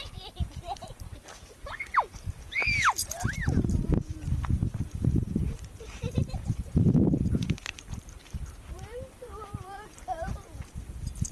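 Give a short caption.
Alaskan Malamute whining.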